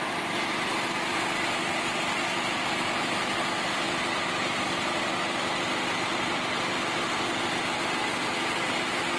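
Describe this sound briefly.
Toro riding lawn mower's engine running steadily under load while its rear tires spin in place on wet asphalt, held back by a chain, with a steady hiss from the spinning tires.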